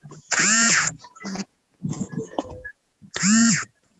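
A short pitched call, heard twice about three seconds apart, each rising and then falling in pitch, with faint talk between.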